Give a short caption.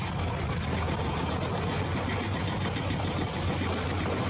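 An engine running steadily: a continuous low hum with a rattly hiss above it, even in level throughout.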